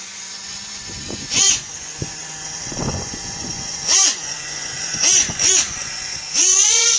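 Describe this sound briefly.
Nitro engine of a radio-controlled monster truck revving again and again in short bursts. Each burst is a whine that rises and falls in pitch, and the engine drops back to a lower idle between bursts.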